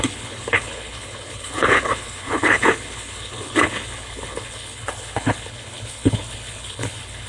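Knife dicing a tomato on a wooden cutting board: about ten soft, irregular knocks of the blade on the wood. A faint sizzle of potatoes frying in a pan runs underneath.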